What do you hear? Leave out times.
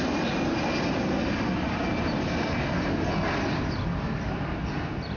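Airbus A320 jet engines at takeoff climb thrust: a loud rumble with a high whine that slides slowly down in pitch.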